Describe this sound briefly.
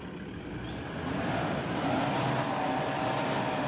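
Off-road 4x4 engine revving hard in two long surges.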